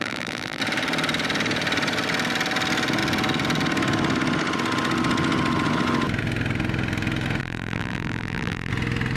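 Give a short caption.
Single-cylinder diesel engines of two-wheel walking tractors running steadily while pulling loaded trailers through a muddy rice field. The sound changes abruptly a few times.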